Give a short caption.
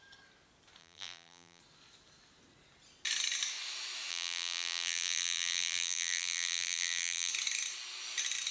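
A few clicks as an abrasive disc is fitted to an angle grinder.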